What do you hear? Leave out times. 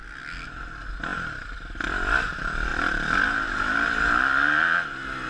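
KTM 250 SX-F four-stroke single-cylinder motocross bike ridden hard on a dirt track. The engine revs up and down through the gears, with several brief throttle chops, over a steady rushing noise picked up by a rider-mounted camera.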